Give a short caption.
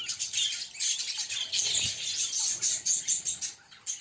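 Budgerigars chirping and warbling in a rapid, busy chatter of high chirps and trills, with a few short lulls.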